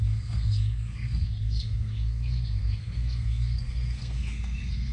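Birds chirping and calling in short sweeping notes, over a steady low rumble.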